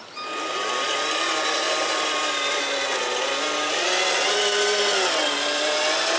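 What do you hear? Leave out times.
Electric drive motor and gearbox of a radio-controlled model truck whining as it drives, the pitch wavering with the throttle.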